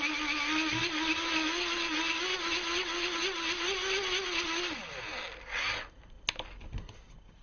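Hand-crank dynamo and gearing of a Uni-com wind-up radio whining as the handle is spun fast, charging the radio's built-in rechargeable battery. The pitch holds steady, wavering slightly, then falls away as the cranking stops about four and a half seconds in. A single click follows about a second later.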